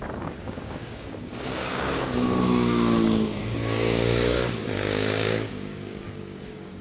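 A motorbike engine passing close. It is loud for about four seconds, rising in pitch twice as it accelerates through the gears, then falls in pitch and fades to a lower steady running sound.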